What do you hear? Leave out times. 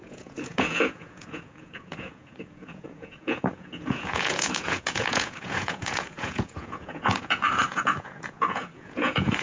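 Pink slime being squeezed and stretched in the hands.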